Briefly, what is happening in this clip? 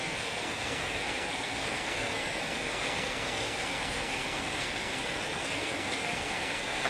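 Heavy rain pouring down steadily, a constant even hiss.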